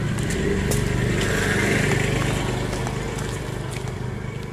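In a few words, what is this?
engine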